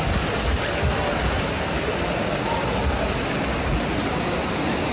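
Water of the Trevi Fountain pouring over its rocks into the basin, a steady rush, with a crowd chattering faintly underneath and a few low thumps.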